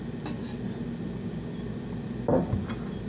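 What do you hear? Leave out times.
A metal spoon knocking and clinking against a stainless mesh sieve full of wet rose petals: a few light clicks.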